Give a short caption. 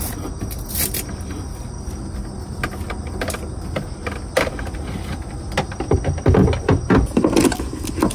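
Scattered clicks, taps and knocks of small objects being handled.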